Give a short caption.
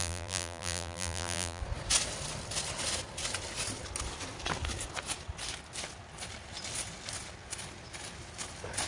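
Hoes chopping and scraping through grass and soil: many quick, irregular strikes and scrapes. Low rumbles come and go.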